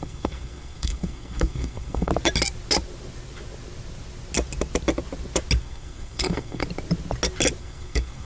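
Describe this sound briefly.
Kaleidoscope being turned: irregular light clicks and clinks, some in quick clusters, over a faint steady hum.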